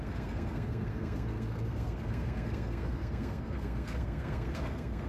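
Military truck's engine running steadily with a deep, low hum, heard from inside the cab.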